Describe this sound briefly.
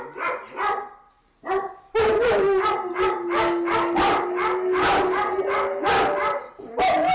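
Two dogs barking and howling almost without a break, in sharp barks mixed with drawn-out howls.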